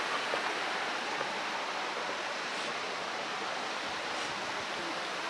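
A stream rushing steadily over rocks as it runs to the lip of a waterfall.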